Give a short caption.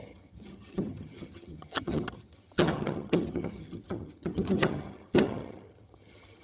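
Wooden engine-cowling panels being fitted onto their wooden frame: a series of separate knocks and bumps with wood rubbing and scraping on wood as the panels are set in place.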